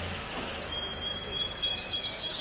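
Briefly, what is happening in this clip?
Caged canaries singing in long, fast trills and chirps over steady city street noise.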